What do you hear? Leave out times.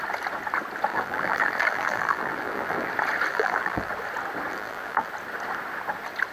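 Water washing and lapping against the hull of a moving sea kayak: a steady wash with many small splashes and drips, and a few sharper splashes.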